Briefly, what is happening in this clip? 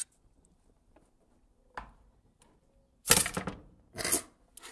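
Chef's knife and carving fork working on a wooden cutting board as a roast pork loin is sliced: a few light clicks and a knock.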